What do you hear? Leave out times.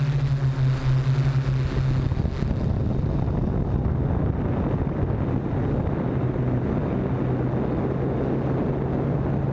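Camera drone's motors and propellers running, a steady buzz heard from the drone's own camera.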